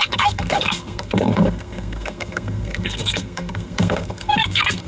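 Screwdriver scraping and prying at the soldered seam of an old aircraft instrument's sealed metal can, with a run of small clicks and a few short metallic squeaks as the tip works the solder.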